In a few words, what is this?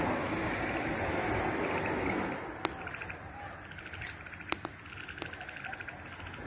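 wind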